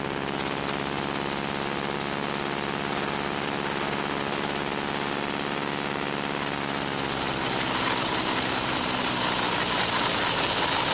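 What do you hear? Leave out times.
Stearman biplane's radial engine and propeller droning steadily in flight.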